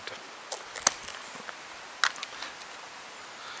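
A few short, sharp clicks and light rustles of hands handling small gear and gravel, over a quiet outdoor background; the clearest click comes about a second in, another a little over two seconds in.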